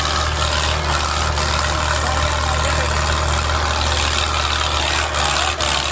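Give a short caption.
Mahindra Arjun tractor's diesel engine running loud and steady under heavy load in a tractor pull, over constant crowd noise.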